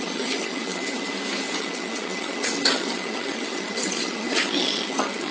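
Chicken being mixed with a yogurt and spice marinade in a bowl, with a few light clinks against the bowl.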